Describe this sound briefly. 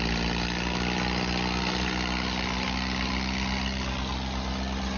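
Diesel tractor engines running at high throttle under heavy load in a tractor tug-of-war.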